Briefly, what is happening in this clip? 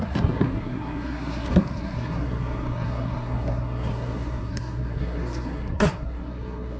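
A steady low engine drone.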